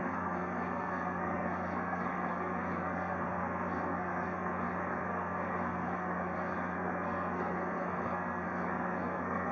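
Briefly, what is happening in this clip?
Idling rail-yard locomotive engine, a steady low hum under a constant hiss.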